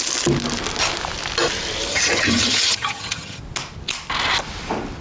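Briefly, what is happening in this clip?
Close-miked cooking sounds: food sizzling and being stirred in a pan, with utensils scraping and clattering on cookware, in irregular stretches broken by short pauses.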